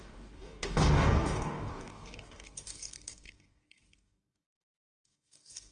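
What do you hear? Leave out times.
Metal hardware of a hotel room door being unfastened: a swing-bar guard and door chain clicking and rattling.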